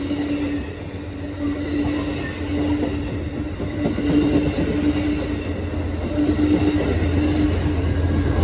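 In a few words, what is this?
passenger train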